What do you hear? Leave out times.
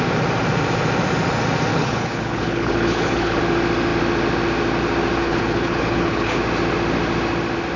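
Forklift engine running steadily, lifting the radiator into place.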